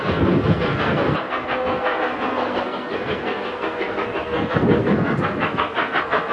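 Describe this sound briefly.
Narrow-gauge steam locomotive working upgrade.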